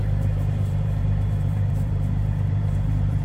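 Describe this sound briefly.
Heavy wrecker tow truck's diesel engine idling with a steady low drone.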